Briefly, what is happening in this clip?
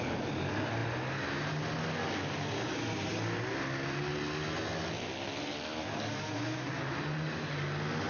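Several small youth dirt bike engines racing together, each revving up and dropping back in pitch over and over in overlapping waves.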